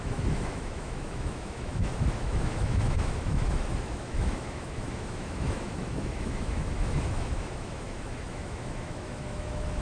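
Wind buffeting the microphone in irregular low gusts, strongest from about one and a half to four seconds in.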